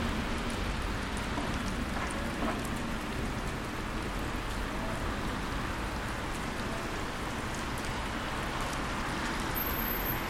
Soundscapes > Urban
VEHBy Cars and busses passing on rain-soaked asphalt, intersection in Karlskrona, Sweden
Recorded 14:16 09/05/25 The road is quite wet even though it’s not raining as much. It’s a normal town street with apartment buildings on either side. To the right is the four-way intersection but cars mostly pass from the right or left across it. The buses are especially loud. Very little other noise, sometimes pedestrians or a bicyclist. Zoom H5 recorder, track length cut otherwise unedited.
Passing, Driving, Vehicles, Soaked, People, Sweden, Busses, Karlskrona, Rain, Asphalt, Road, Wet, Field-Recording, Town, Cars, Daytime, Street